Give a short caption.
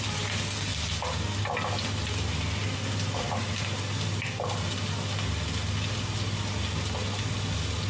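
Vegetables sizzling in hot oil in a frying pan.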